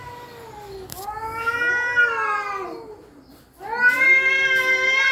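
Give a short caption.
Two domestic cats caterwauling in a fight standoff: a string of long, drawn-out yowls, one after another, each rising and falling in pitch.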